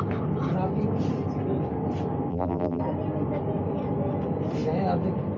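Indistinct talk among several people, not clearly spoken, over a steady low mechanical hum inside a passenger train carriage.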